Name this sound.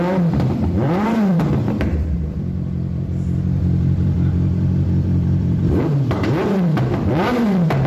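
motorcycle engine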